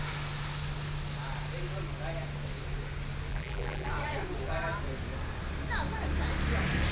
Muzha, Taipei - Bus stop
in front of the Bus stop, Sony PCM D50 + Soundman OKM II
Taipei City, Taiwan